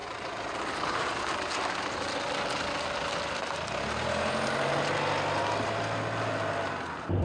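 Minivan driving past on a rural road and pulling away: engine and tyre noise, with the engine note rising a little as it passes. Near the end the sound switches abruptly to the steady low engine drone heard inside a moving car.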